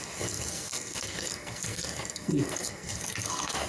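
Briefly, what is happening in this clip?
Spoon stirring thick gram-flour batter with diced potato in a bowl: faint wet squelching and small clicks of the spoon against the bowl.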